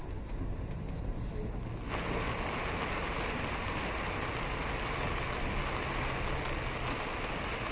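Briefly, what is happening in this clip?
Heavy rain hitting a moving bus, heard from inside the cabin, over the steady low rumble of the bus engine and tyres on the wet road.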